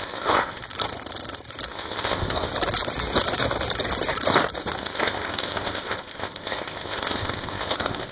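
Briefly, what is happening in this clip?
Bicycle rattling and bumping over a rough, grassy dirt trail, its tyres brushing through the grass, with a constant patter of small knocks and a few louder knocks along the way.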